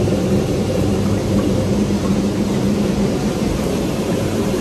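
A steady low mechanical hum under an even rushing noise. The hum weakens a little about two seconds in.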